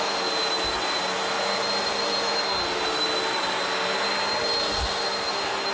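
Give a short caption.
Bissell CleanView Swivel Pet upright vacuum running steadily.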